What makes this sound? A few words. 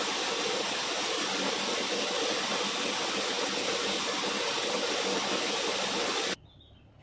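hair styler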